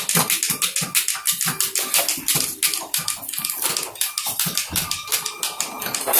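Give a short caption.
Lego train running on plastic track, giving a quick irregular clicking like typing, with a faint steady whine underneath.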